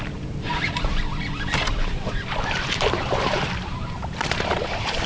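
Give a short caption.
Water splashing in repeated bursts as a hooked largemouth bass thrashes at the surface and is hauled to the boat on heavy flipping tackle, with a few sharp clicks.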